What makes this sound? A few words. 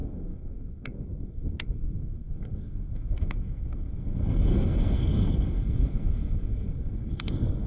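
wind noise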